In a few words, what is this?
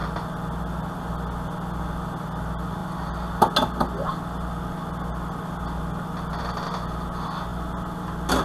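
hum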